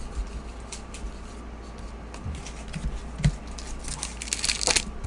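Trading cards and a foil pack wrapper being handled: soft card slides and small clicks, with a brief crinkle of the wrapper near the end.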